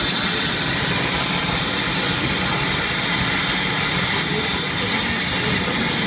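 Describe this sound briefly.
Plasma cutting torch on a CNC pipe profile cutter firing its arc and cutting through a rotating steel pipe.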